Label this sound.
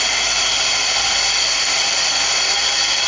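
coffee grinder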